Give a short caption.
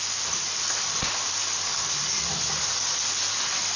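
Oil sizzling steadily in a hot frying pan.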